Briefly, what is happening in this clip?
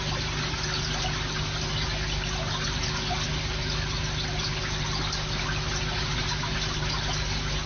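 Steady trickle of running water over a low steady hum, with a few faint drips and small splashes as a wet hand net is lifted over a shallow tub of water.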